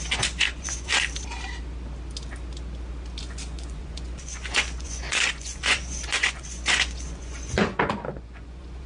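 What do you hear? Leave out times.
Quick clicking of a pepper grinder seasoning raw pork, in two bursts.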